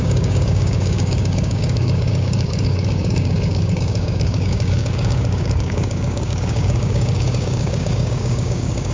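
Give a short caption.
1951 Cessna 195's seven-cylinder Jacobs radial engine running at low taxi power, a steady low drone with the propeller turning. It gets slightly fainter as the plane taxis away.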